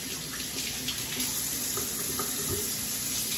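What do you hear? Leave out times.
Water from a kitchen faucet running steadily into the sink while hands are washed under it.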